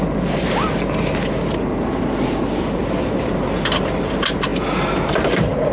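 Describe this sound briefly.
Steady engine and road noise inside the cab of a moving Scania truck.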